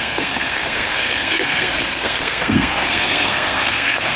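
Chicken, onions and sauce sizzling in a small frying pan over a camp stove, a steady hiss with a few faint clicks of the wooden spatula and a short low knock a little past the middle.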